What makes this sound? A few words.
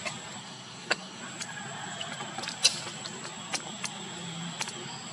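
ambience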